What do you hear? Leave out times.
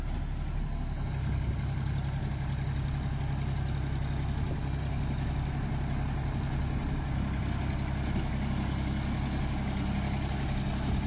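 John Deere 5045D tractor's three-cylinder diesel engine running steadily under load as it drives a rotary tiller through flooded paddy mud.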